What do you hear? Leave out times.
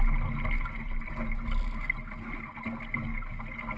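Solo sailing dinghy under way: water rushing and slapping along the hull with wind rumbling on the boat-mounted microphone.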